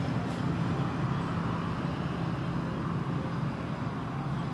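Steady outdoor background rumble and hiss with a low hum underneath, and one faint click about half a second in.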